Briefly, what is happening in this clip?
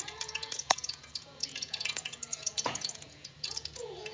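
Ghee melting and crackling in a metal pot on a gas stove.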